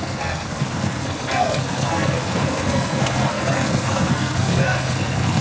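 A low, steady vehicle engine rumble that grows gradually louder, with faint voices in the background.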